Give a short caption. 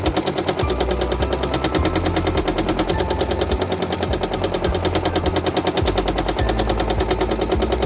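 Domestic sewing machine free-motion quilting with a hopping foot, running fast at a steady speed: a rapid, even rattle of needle strokes and foot taps, the pace set for small, smooth stitches.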